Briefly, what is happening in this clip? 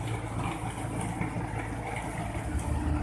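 Engine of the concrete-pouring machinery running steadily under load.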